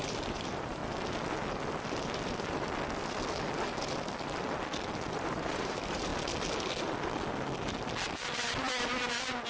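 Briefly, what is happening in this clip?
Heavy wind buffeting the microphone on a Honda CBR150R running at about 130 km/h, with its single-cylinder engine revving high underneath.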